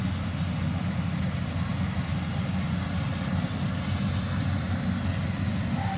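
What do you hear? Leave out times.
A motor running at a steady pitch: an even mechanical hum with a thin high whine above it.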